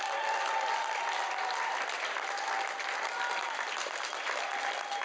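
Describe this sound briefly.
Audience applauding steadily, a dense clatter of many hands clapping, with a few voices calling out over it.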